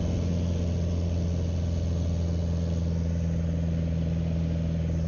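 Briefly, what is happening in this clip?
Pitts S-1S biplane's piston engine and propeller droning steadily, heard from inside its cockpit.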